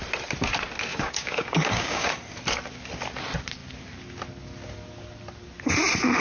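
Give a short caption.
Play noises of a kitten and a hand-held wand toy on carpet: scattered light scuffs, taps and rustles.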